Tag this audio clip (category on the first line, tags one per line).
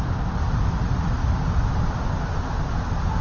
Soundscapes > Nature
alice-holt-forest
natural-soundscape
raspberry-pi
soundscape
phenological-recording
meadow
nature
field-recording